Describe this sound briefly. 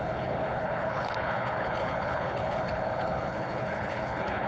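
A distant train crossing a long stone railway viaduct: a steady, even rumble, with two light clicks.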